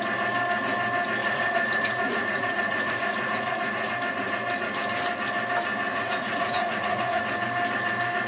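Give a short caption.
Electric tomato strainer (passata machine) running under load, its motor giving a steady whine as boiled tomato pulp is pressed through it.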